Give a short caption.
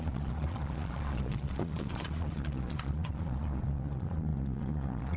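Sea-Doo personal watercraft engine idling steadily as a low hum whose pitch shifts slightly.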